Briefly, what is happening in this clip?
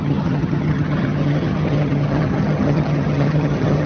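Airliner cabin noise in flight: an even, steady low rumble of engines and airflow, used as white noise.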